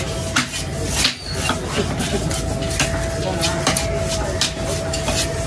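Knife chopping into a yellowfin tuna: about five sharp, irregular chopping knocks over a steady low hum.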